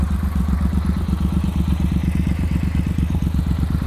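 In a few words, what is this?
motorcycle engine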